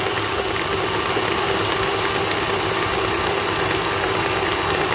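KitchenAid Artisan stand mixer motor running steadily, its beater whipping butter into cooked-flour French buttercream in a stainless steel bowl, beaten until fluffy and white.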